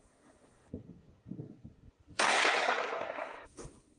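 A single 12-gauge shot from a Mossberg 930 semi-automatic shotgun firing a slug, about two and a half seconds in; the blast rings on for about a second and then cuts off. Faint handling sounds come before it.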